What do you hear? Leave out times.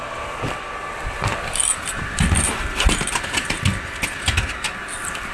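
A spatula clinking and scraping against a metal kadhai as potatoes and green chillies are stirred.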